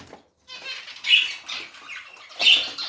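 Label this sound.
finch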